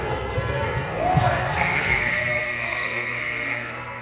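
Gym scoreboard buzzer sounding one steady tone for about two seconds, starting a little under halfway in, signalling a stop in play. Before it, a basketball is dribbled on the hardwood court, with players' voices in the echoing gym.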